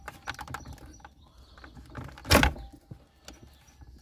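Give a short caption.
Small plastic clicks and rustling from handling the wiring connector on the back of a car's cigarette-lighter socket.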